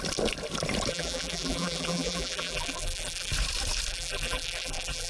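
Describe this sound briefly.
Seawater rushing and washing over shore rocks in a steady wash.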